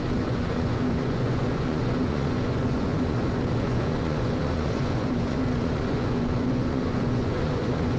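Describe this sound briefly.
Aprilia RS 457's parallel-twin engine running hard at full throttle near its top speed, a steady high-revving drone under loud wind rush on the helmet microphone.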